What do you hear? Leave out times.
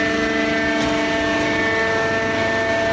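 Horizontal hydraulic paper baler running: a steady machine hum from its motor and pump, with several held tones over a noisy haze. The sound shifts abruptly a few times.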